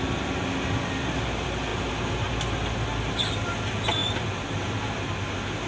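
Steady engine hum and tyre noise heard inside a car's cabin as it drives slowly, with a light click about two and a half seconds in.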